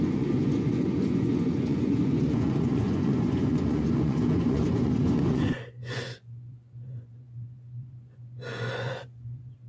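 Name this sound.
rain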